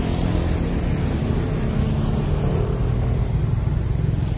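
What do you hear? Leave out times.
Motor vehicle engines running close by.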